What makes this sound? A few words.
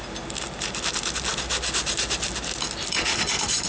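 scraping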